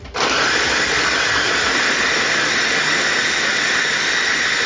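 Electric mini food chopper switching on about half a second in and running steadily, its blade chopping onion, garlic and ginger.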